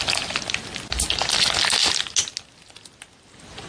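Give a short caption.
Clear slime packed with small red strawberry-shaped pieces being squeezed and kneaded by hand: crackling, crinkly squishing in irregular bursts.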